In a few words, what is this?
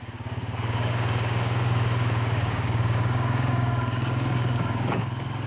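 ATV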